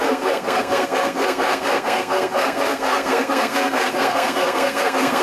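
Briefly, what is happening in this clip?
Hand sawing.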